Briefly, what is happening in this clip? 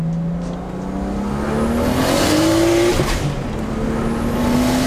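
Single-turbo BMW 335i's N54 straight-six, with a Precision 6266 turbo, straight-pipe exhaust and open wastegate dump, accelerating hard through the gears: the engine note rises in pitch in each gear and drops at each shift, with a burst of hiss around the shifts.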